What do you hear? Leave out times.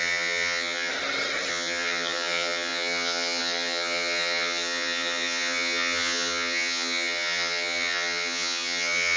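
Handheld hair dryer blowing steadily onto wet acrylic pour paint: a constant rush of air over a steady motor hum.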